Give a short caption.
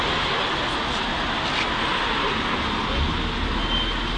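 Steady road traffic noise from cars passing on a city street.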